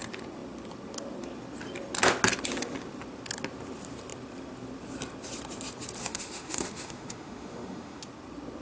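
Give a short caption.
Precision screwdriver and tweezers handled over an opened iPhone 6 on a work mat: irregular light clicks, taps and scrapes of small metal tools.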